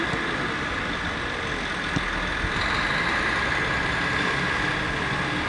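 Steady outdoor background hiss on a football pitch, with one short sharp knock about two seconds in.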